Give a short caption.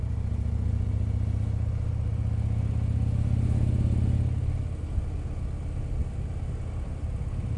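Large touring motorcycle's engine running under way, heard from the rider's seat.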